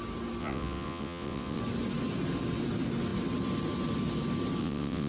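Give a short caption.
Hydraulic power unit of a car baler shear running with a steady hum made of several held tones.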